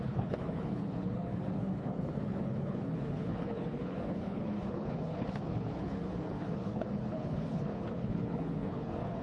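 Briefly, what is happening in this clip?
Several winged sprint car engines running together as the field laps a dirt oval.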